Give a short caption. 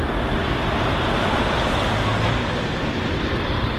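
Airbus A340-300's four CFM56-5 turbofan engines running, loud and steady.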